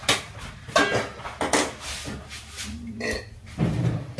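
Kitchen clatter: several sharp knocks as a metal non-stick pan is handled and set down on a gas stove.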